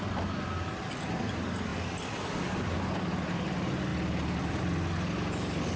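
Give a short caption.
Fire tanker truck's engine running steadily at idle, with the hiss of a hose spraying water onto smouldering trash.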